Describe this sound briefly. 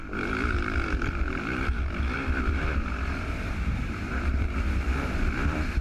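Yamaha motocross bike's engine heard from on board, revving up and down repeatedly as it is ridden hard, with a few short lulls, under heavy wind buffeting on the microphone.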